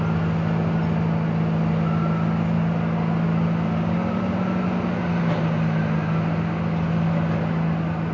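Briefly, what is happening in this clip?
Komatsu PC2000 mining excavator's diesel engine running under digging load, its drone stepping up and down in pitch as the work changes.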